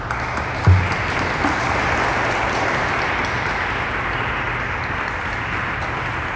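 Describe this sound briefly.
Applause.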